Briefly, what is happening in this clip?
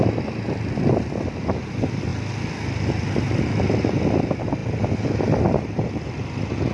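Wind buffeting the microphone of a phone on a moving motorcycle, in irregular gusts, over the low, steady hum of the motorcycle's engine.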